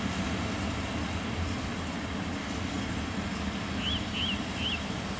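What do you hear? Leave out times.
Freight train's open-top coal wagons rolling away on the rails: a steady low rumble of wheels on track.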